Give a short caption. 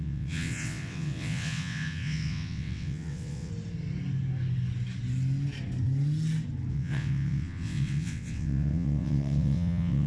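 Engines of several old wreck-race cars revving up and down on a dirt track, their pitch rising and falling as they accelerate and lift off, overlapping one another.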